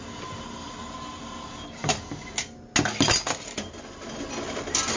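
Envipco CF1500G glass reverse vending machine running its bottle intake with a steady motor hum and a faint whine. About two seconds in, around three seconds in and again near the end, a glass bottle clinks and rattles as it is fed in.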